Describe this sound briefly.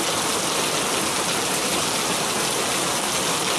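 Steady rain falling: an even hiss of many drops, with small individual drop ticks scattered through it.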